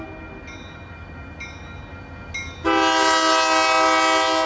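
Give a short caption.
Union Pacific diesel locomotive's multi-note air horn sounding for the grade crossing: four blasts.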